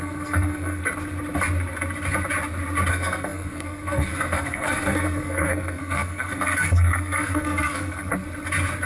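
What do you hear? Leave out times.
A crab-fishing boat's engine runs with a steady low drone, with frequent irregular knocks and clatter on top.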